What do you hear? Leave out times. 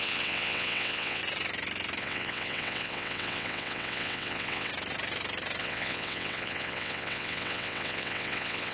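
Tow boat's engine running steadily at speed, with water rushing past the hull and wind on the microphone.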